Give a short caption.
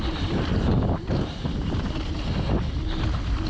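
Wind rushing over the microphone of a mountain bike descending a trail at speed, with tyre and chassis noise and scattered sharp knocks as the bike hits rough ground.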